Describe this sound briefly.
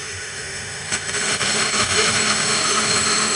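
Cordless rotary tool on a flex shaft running steadily, its carbide burr grinding the port of a Predator 212's aluminum cylinder head.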